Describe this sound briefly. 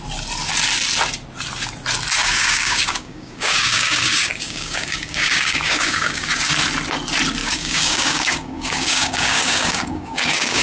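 Polystyrene foam beads crunching and crackling as hands knead them into white slime, in irregular bursts with short pauses. The first part is quieter, with a few light clicks.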